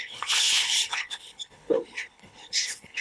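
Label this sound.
plastic tube light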